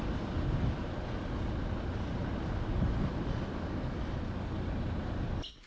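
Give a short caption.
Steady, deep rushing noise of wind on the microphone.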